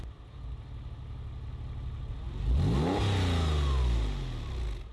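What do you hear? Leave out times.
Exhaust of a Porsche 996's flat-six through an aftermarket FVD stainless-steel sport muffler set (TÜV street version), revved repeatedly.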